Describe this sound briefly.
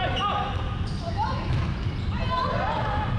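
Volleyballs being hit and bouncing: scattered sharp smacks through the stretch, over indistinct players' voices and calls and a steady low rumble.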